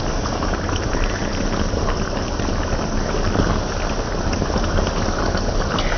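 Beef and broccoli simmering in a brown sauce in a pan, bubbling steadily with a soft crackle. A brief low bump just before the end.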